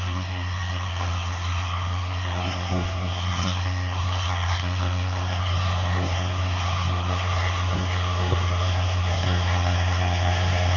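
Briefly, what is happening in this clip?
Massey Ferguson 1134 tractor's diesel engine running steadily under load while pulling an offset disc harrow through scrub.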